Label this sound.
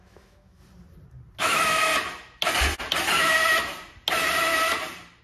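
starter motor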